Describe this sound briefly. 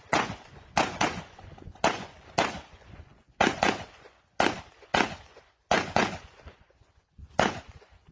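Gunfire from a shooter running a match stage.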